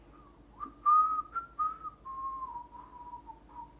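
A person whistling an idle tune of a few notes. The pitch rises a little, then drifts downward over about three seconds.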